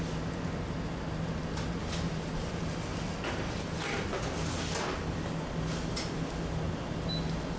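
Steady low machine hum with scattered clicks and clatter and a few short hisses.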